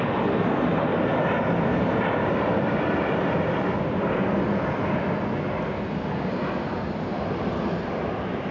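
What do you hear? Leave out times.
Boeing 747-400 freighter's four turbofan engines at takeoff thrust as it lifts off and climbs out.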